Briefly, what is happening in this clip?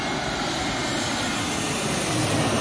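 Twin-engine jet airliner passing low overhead on landing approach with its gear down.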